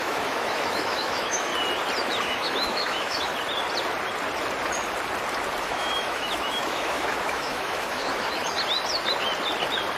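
Steady rush of water from a shallow rocky stream, with small birds chirping in short calls again and again.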